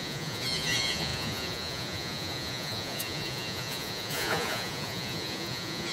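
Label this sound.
outdoor ambience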